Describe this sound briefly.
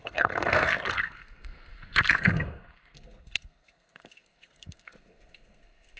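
Water sloshing and gurgling around a snorkelling diver's underwater camera.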